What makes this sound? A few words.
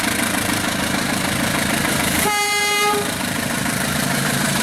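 train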